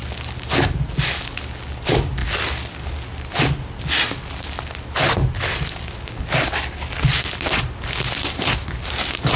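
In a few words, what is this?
slime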